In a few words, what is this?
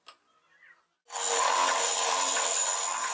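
spindle sander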